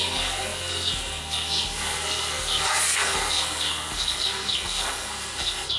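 Birds chirping repeatedly in short calls throughout. About three seconds in comes one short spray hiss, about half a second long, from an aerosol can of white foam being sprayed onto a head.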